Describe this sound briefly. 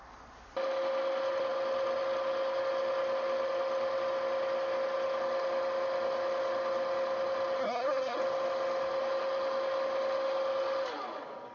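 Benchtop drill press running steadily while a twist bit drills a new hole through a metal linkage lever.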